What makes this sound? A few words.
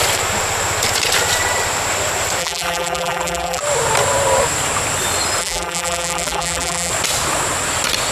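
chopping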